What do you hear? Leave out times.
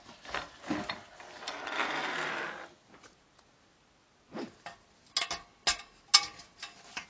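Scattered metal clicks, clinks and knocks as parts of a 1930s Calor copper-and-cast-iron electric heater are unscrewed and taken off.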